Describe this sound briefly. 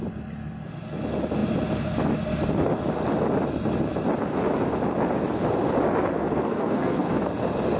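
TerraGator 8133 self-propelled slurry injector's diesel engine running steadily as the machine works across the stubble.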